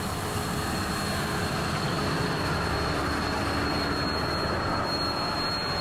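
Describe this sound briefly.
Self-propelled almond sweeper's engine and blower fan running as the machine approaches, growing steadily louder, with a thin steady high whine over the rushing noise.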